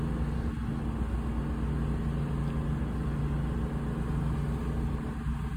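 A tour boat's engine drones steadily underway, heard from aboard, with a steady rush of wind and water over it.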